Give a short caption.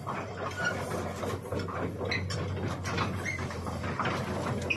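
Hitachi ZX130 crawler excavator's diesel engine running with a steady low hum, under irregular metallic clicks and knocks.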